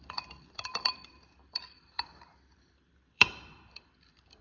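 Metal spoon clinking against a glass mixing bowl while stirring a marinade: a run of light, ringing clinks, with one louder knock about three and a half seconds in.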